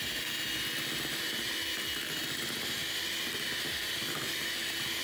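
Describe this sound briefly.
Electric hand mixer running, its beaters whipping mascarpone, cream cheese and powdered sugar in a plastic bowl.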